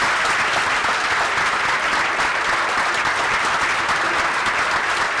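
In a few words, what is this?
applause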